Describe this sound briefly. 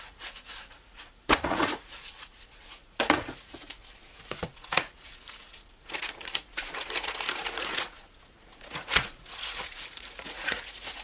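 Plastic bags crinkling and cardboard packaging rustling and tearing as a power-tool kit is unpacked by hand, with frequent irregular clicks and knocks.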